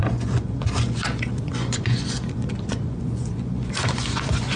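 Paper being handled and pressed down on a tempered glass craft mat, with soft rustling and a few light clicks and taps of tools and supplies set on the glass, the sharpest about a second in.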